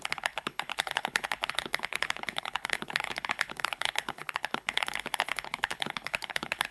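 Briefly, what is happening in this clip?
Continuous typing on a KBD67 Lite R2 mechanical keyboard with lubed Holy Boba tactile switches on a polycarbonate plate, PBT keycaps and foam dampening.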